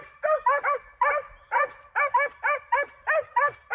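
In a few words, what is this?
dog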